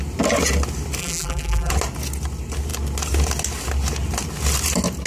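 Paper wrapping crinkling and rustling in short, irregular bursts as a wrapped package is opened by hand.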